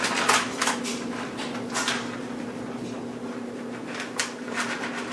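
Plastic bag crinkling in short, irregular rustles as shredded cheddar cheese is shaken out of it onto a casserole, over a steady low hum.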